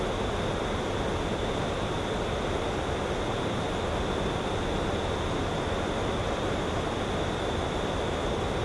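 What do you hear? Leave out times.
Steady outdoor evening ambience by a lake: an even, unbroken hiss with a constant high-pitched band and no distinct events.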